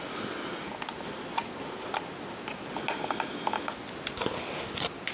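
Scattered light clicks and taps against low room hiss, with a quick run of small clicks in the middle and one sharper click near the end.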